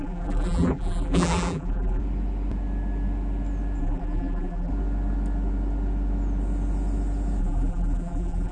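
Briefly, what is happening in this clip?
SNCF X 76500 (Bombardier AGC) diesel railcar idling with a steady hum.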